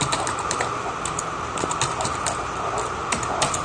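Computer keyboard being typed on: quick, irregular key clicks, faint.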